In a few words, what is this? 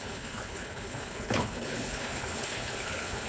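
pot lid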